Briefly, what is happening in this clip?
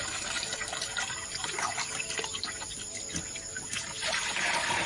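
Water poured from a plastic bucket into a knapsack sprayer's tank, splashing through the strainer in the filler opening.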